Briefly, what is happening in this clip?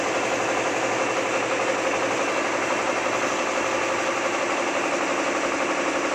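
Automatic napkin folding machine running steadily: a continuous mechanical hum with a fast, even clatter from its rollers and folding mechanism.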